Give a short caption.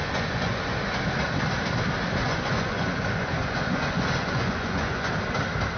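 Voith Maxima diesel locomotive 264 002-7 hauling a train of ballast wagons, its diesel engine running steadily under load as it approaches, with wheels clacking over rail joints.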